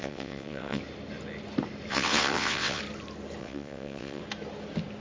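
A hooked bass splashing at the surface for about a second, a little over two seconds in, while it is fought on a spinning rod beside the boat. Scattered small clicks and a steady low hum run underneath.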